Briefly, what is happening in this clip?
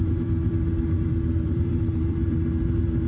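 Jet engine noise inside a Boeing 737-700 cabin: the CFM56-7B turbofans running at steady power, heard as a loud, even rumble with one strong unchanging tone over it.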